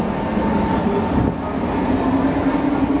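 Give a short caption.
MRT metro train at a station platform: a steady rumble and hum.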